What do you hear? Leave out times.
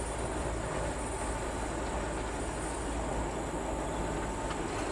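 Heavy diesel haul trucks driving past on a gravel road: steady engine and tyre noise.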